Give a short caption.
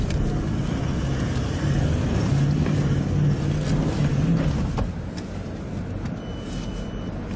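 Off-road vehicle's engine running under load on a hill climb.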